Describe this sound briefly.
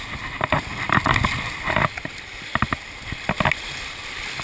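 Whitewater rushing and splashing around a kayak running a rapid, with paddle strokes splashing and water slapping the hull in quick irregular strikes.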